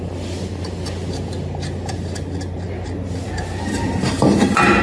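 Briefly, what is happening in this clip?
Hands handling small parts on a wooden workbench.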